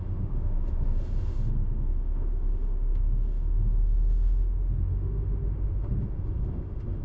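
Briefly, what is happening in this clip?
Heavy truck's diesel engine and cab rumbling steadily while driving slowly, heard from inside the cab.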